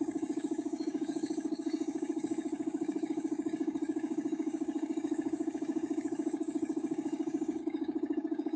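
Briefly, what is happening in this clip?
Compressed-air spray gun hissing as clear coat is sprayed onto a van body panel, over a loud, steady mechanical hum.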